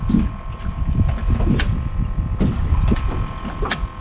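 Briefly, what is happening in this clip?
Wind on the microphone and small waves knocking against the aluminum jon boat's hull, over the steady whine of a spot-lock bow trolling motor holding the boat in position.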